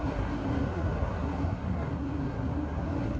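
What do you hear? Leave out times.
John Deere 4640 tractor's six-cylinder turbocharged diesel running steadily as the tractor is driven slowly.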